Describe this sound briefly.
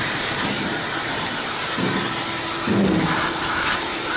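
Shop vacuum running steadily, with a few light knocks of metal tools.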